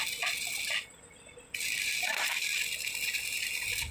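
Electric arc welding on a steel barrier pipe: the arc crackles steadily, breaks off for under a second about a second in, then strikes again and crackles on, with one sharper crack shortly after.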